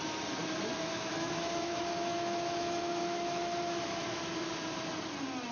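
Philips 600-watt Indian mixer grinder motor running with no jar fitted, a steady whine over a rushing hum. It is running normally on 220 volts from a 110-to-220-volt step-up converter. Near the end its pitch starts to drop as it winds down.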